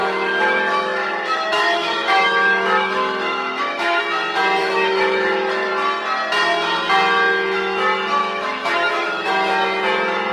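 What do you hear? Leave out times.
The 1954 Gillett and Johnston ring of eight church bells ringing full circle: a continuous, evenly paced stream of bell strikes, each leaving a long ringing tone that overlaps the next.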